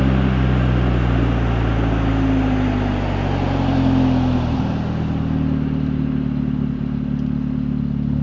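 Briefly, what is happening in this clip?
Audi S3 8V's turbocharged 2.0-litre four-cylinder with an aftermarket cold air intake.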